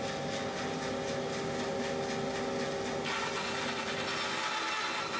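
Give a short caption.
Bandsaw running and cutting through a wooden centreplate case side, cutting it to length: a steady machine hum with the blade rasping through the timber.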